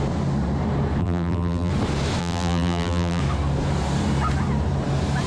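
Boat running fast through open sea. The hull hisses and splashes through spray and wake over the boat engine's steady low drone, with wind buffeting the microphone.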